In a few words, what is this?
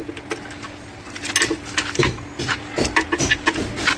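ratchet wrench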